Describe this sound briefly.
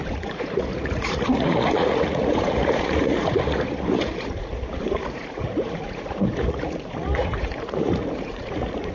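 Canoe paddles dipping and pulling through the water close beside the hull, with splashing and occasional knocks of paddles against the canoe.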